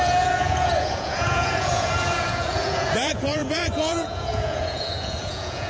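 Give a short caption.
Basketball game on a hardwood gym court: the ball bouncing, with the voices of players and spectators carrying around a large echoing hall.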